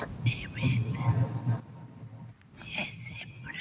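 A spoken word ends at the start, then a faint, breathy, whisper-like voice comes and goes softly in two short stretches.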